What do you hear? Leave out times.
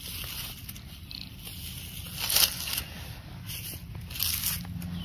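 Dry grass and dead leaves rustling and crackling in several short bursts as a hand pushes them aside.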